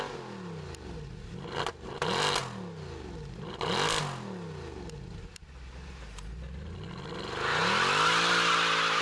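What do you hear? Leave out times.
Mercedes C63 AMG's 6.2-litre naturally aspirated V8 being revved and driven hard.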